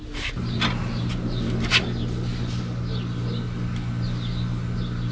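A brazing torch lit after a few clicks, then burning with a steady, even hum as the copper refrigerant-line joints on a replacement air-conditioner compressor are brazed. Small birds chirp faintly and repeatedly.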